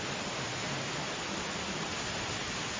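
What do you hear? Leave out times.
Steady rushing of water from a jungle river and waterfall, an even hiss with no other sound standing out.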